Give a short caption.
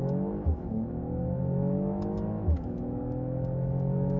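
Mercedes-AMG GLE 53's 3.0-litre inline-six accelerating hard at full throttle, heard from inside the cabin.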